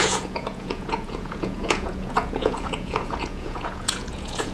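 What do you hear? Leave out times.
Close-up biting and chewing of a beef tendon meatball in chili sambal, with wet mouth clicks and crunches from the gristly cartilage inside.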